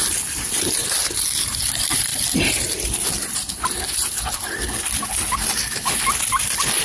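Footsteps crunching through dry grass and leaves, with short high-pitched yips from beagle puppies, about three a second, in the second half.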